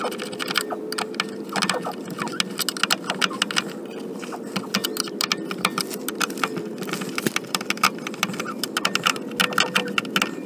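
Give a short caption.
Screwdriver working the screws of a metal electrical junction box, tightening the cable clamps and fastening the metal cover plate: irregular small metallic clicks and ticks throughout, over a steady low hum.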